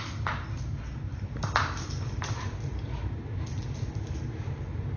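A dog playing with a toy on a tile floor: a few short scuffs and knocks in the first half, then a few light clicks.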